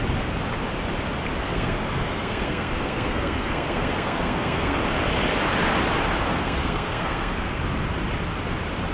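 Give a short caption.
Ocean surf breaking on a sandy beach: a steady wash of waves.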